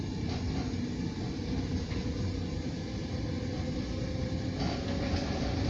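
S9 suburban train in motion heard from inside the carriage: a steady rumble of wheels on the track with a faint whine that rises slightly in pitch. The noise grows brighter about five seconds in.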